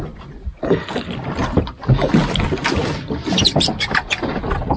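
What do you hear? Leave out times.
Sea water lapping and splashing against the side of an inflatable boat, with irregular small knocks and splashes as a hand works in the water at the hull.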